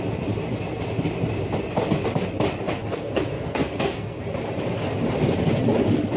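Indian Railways passenger coach running along the track, heard from its open doorway: a steady rumble of wheels on rails, with a run of sharp clickety-clack from the wheels crossing track joints about two to three and a half seconds in.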